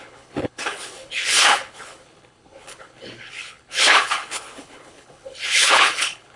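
Pages of a thick textbook being turned by hand: three short, faint papery swishes about two seconds apart.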